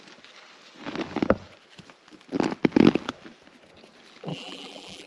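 Footsteps crunching over dry leaves, twigs and brush on a forest floor, in a few uneven clusters of steps.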